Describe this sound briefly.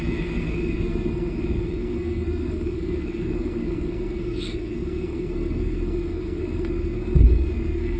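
Off-road 4x4's engine running steadily, with a constant low rumble.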